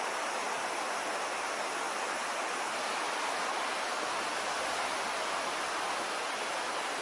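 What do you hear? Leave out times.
Steady rushing and roaring of a river's rapids pouring over rock ledges.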